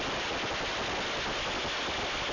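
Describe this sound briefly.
Helicopter rotor and engine noise in a hover, heard through the open cabin door: a loud, dense, rapid chopping that stays steady throughout.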